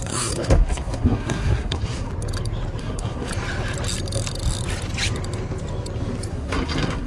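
A fishing reel being cranked, its gears ticking and clicking, over a steady low rumble of the boat at sea.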